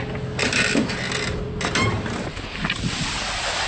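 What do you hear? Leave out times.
Wind on the microphone and the rush of the sea alongside a ship under way, heard on its open deck as a steady noise.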